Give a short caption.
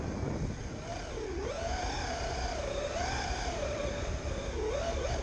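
Electric drive motor of a radio-controlled Tamiya G6-01 truck on a 2S LiPo, whining as the truck is driven, its pitch climbing and dipping over and over with the throttle.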